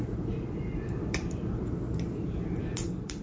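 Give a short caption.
Sharp little clicks and snaps, about six spread unevenly.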